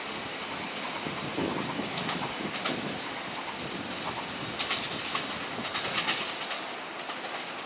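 Puyuma TEMU2000 tilting electric multiple unit pulling out of the station, its wheels clacking over rail joints and points with a steady rolling rumble. The sound eases a little in the last couple of seconds as it draws away.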